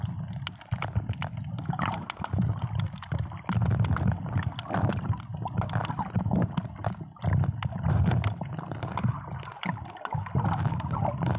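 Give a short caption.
Water heard through an underwater camera: muffled, uneven sloshing and gurgling, with many scattered clicks and crackles.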